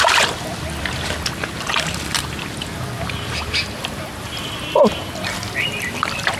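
Hands digging into wet mud and water, a noisy splash right at the start, then scattered small squelches and clicks. A short animal call falls in pitch about five seconds in.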